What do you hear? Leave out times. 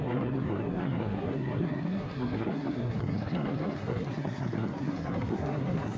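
Steady rush of wind buffeting the microphone held out of the window of a moving passenger train, over the running noise of the train on the rails.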